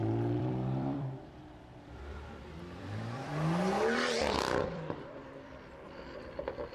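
Honda NSX engine revving hard as the car pulls away, its note climbing and then cutting off about a second in. A second sports car with an Akrapovic exhaust then revs up and passes close by, its pitch rising to a peak and falling away, followed by a few sharp cracks near the end.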